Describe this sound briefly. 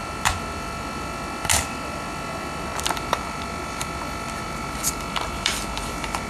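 Minolta Riva 100AF compact 35mm camera: a few scattered small clicks of its buttons and body being handled.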